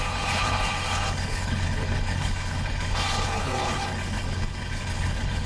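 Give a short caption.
Train horn sounding a multi-note chord in three blasts (long, short, long) over the steady heavy low rumble of a passing train.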